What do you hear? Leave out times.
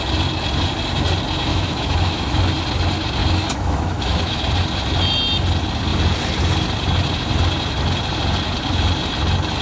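Diesel engine of a small tracked farm tractor running steadily.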